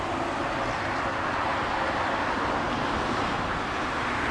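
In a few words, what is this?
diesel railcar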